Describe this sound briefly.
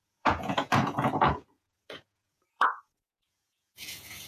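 Plastic toy fruit being handled.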